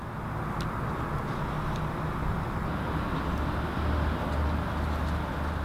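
Steady low background rumble with a soft hiss, swelling slightly in the second half, with a faint tick about a second in.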